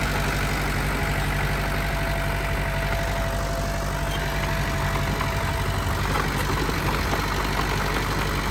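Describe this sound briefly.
Komatsu D20P bulldozer's diesel engine running steadily.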